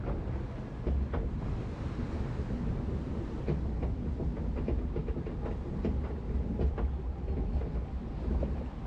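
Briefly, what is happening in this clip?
Log flume boat being carried up the lift conveyor: a steady low rumble and rattle with scattered sharp clicks.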